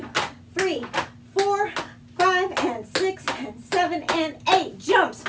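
Tap shoes striking a metal tray and a wooden floor in a quick, even rhythm of sharp clicks, about two to three a second, as paradiddle tap steps are danced, with a voice vocalizing along.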